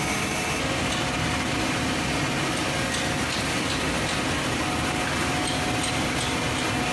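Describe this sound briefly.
Woodworking factory machinery, a CNC mortising machine among it, running with a steady noise and a faint steady hum.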